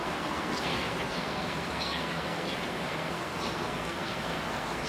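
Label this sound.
birds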